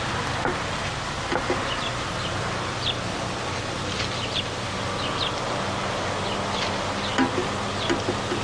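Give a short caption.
Lipstick squeaking and tapping against mirror glass in short, scattered strokes, over a faint low steady hum.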